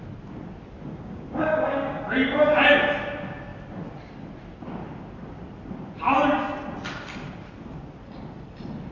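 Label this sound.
drill command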